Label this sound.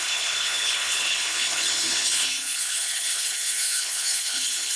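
circular saw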